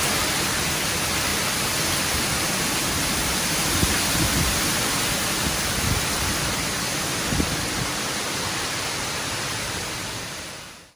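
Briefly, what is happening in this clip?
Hurricane wind and driving rain blowing hard.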